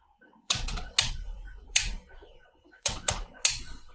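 Computer keyboard keys being typed in quick clusters of clicks, about a second in, at two seconds and again near the end, as numbers are entered into a spreadsheet.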